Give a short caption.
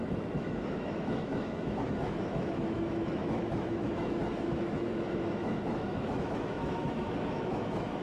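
JR West electric commuter train running past along the platform, its wheels rumbling and clattering over the rails with a steady whine on top.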